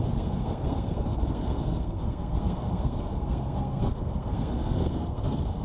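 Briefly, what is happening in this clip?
Wind buffeting the microphone over steady road and running noise from a vehicle driving along a street.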